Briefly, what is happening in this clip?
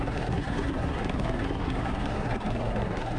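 Helicopter in flight heard from inside its cabin: loud, steady rotor and engine noise that does not change.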